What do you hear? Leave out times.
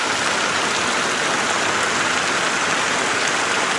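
Heavy rain falling steadily on broad leaves and wet ground, a dense, even hiss of drops that keeps up without a break.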